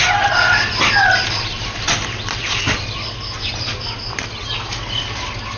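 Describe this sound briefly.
Chickens: a rooster crowing.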